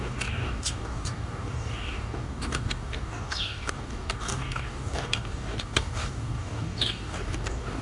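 Chewing of braised pork offal, with many irregular sharp, wet mouth clicks and smacks.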